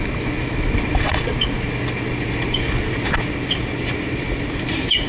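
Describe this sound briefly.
Low background with scattered small clicks and knocks.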